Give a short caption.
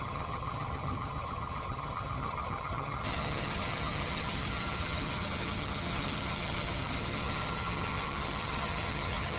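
Scania R tractor unit's diesel engine idling steadily.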